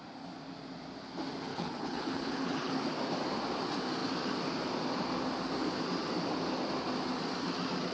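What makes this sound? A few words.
train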